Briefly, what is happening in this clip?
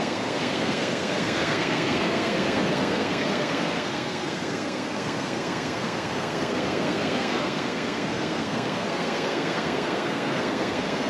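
Ocean surf breaking and washing up the beach.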